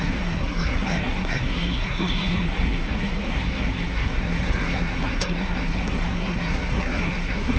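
Steady low rumble of vehicle and road-traffic noise, with a faint click about five seconds in.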